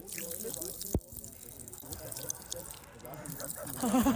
Sound effects > Human sounds and actions
Frizzy Pazzy Sprinkler Chewing Gum Mouth Exploding
Sprinkler Chewing Gum
bubblegum, frizzypazzy, human, mouth, raw, sprinkler, unprocessed